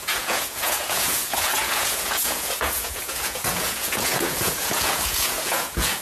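Footsteps crunching irregularly on a sandy, gravelly canyon floor.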